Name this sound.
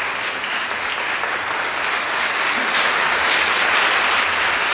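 applause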